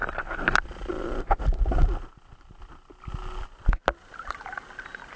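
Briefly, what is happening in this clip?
Lake water splashing and sloshing around a camera that moves in and out of the water, muffled and gurgling while submerged. The sound comes in irregular surges with a heavy low rumble, and there are a couple of sharp knocks as the camera is handled.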